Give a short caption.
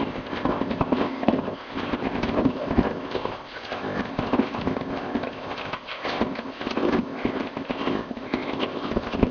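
Fezzari La Sal Peak hardtail mountain bike climbing over chunky rock, heard close up: a steady crackling rush of tyres on rock, with frequent sharp clicks and rattles from the bike.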